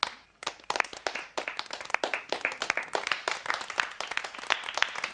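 A small group clapping their hands in applause, a quick irregular patter of claps that starts about a quarter of a second in.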